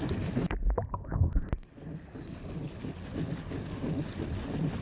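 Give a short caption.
Pond water splashing and sloshing against a paddle boat's hull and a camera mounted at the waterline as the boat moves, with wind buffeting the microphone.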